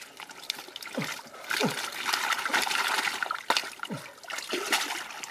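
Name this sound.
water splashing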